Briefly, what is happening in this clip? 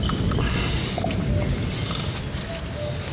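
Mora 510 knife carving a wooden spoon blank: a few short scraping cuts through the wood, spaced irregularly.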